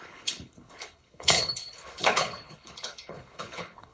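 A handful of light knocks and rustling handling sounds, about five spread over a few seconds.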